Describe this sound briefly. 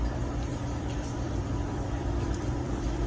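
A steady low hum with a faint even hiss of background noise, unchanging throughout.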